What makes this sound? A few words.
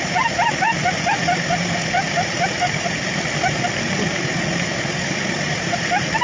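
animal calls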